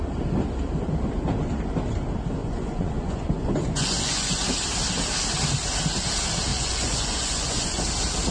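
Egyptian railways passenger train running along the track, heard from the carriage window: a steady rumble of wheels on rail with clickety-clack. A loud hiss starts suddenly about three and a half seconds in and cuts off suddenly about five seconds later.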